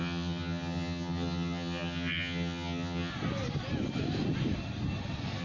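Outdoor ambience: indistinct voices of people nearby over a steady low rumble.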